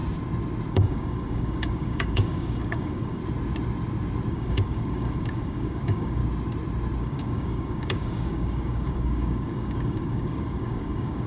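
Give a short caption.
Lock pick working the six chisel-tipped pins of a Medeco original mortise cylinder under tension.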